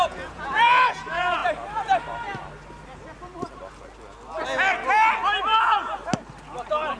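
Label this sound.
shouting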